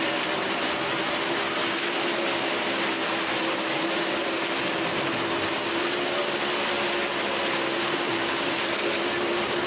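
Engines of several motorcycles and small cars circling the vertical wooden wall of a wall-of-death drum, running together at steady high revs as one continuous drone with a held note.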